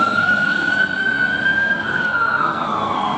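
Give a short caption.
Volvo FL fire engine's diesel engine running as the appliance pulls out on a call.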